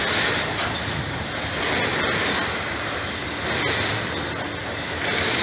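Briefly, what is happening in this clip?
BNSF intermodal freight train rolling past at speed.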